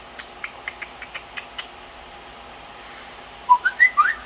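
A run of about eight light taps on a phone, then a short phone notification of quick whistle-like tones sliding up and down, near the end.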